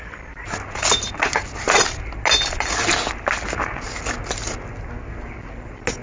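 Irregular clinks and knocks of sticks and scrap metal being handled and set down around a small fire pit with a wire grate. The loudest knock comes about two and a half seconds in, and another sharp one near the end.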